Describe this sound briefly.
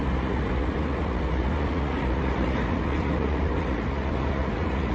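Metro train running, heard from inside the carriage: a steady, loud rumble and rushing noise that does not change.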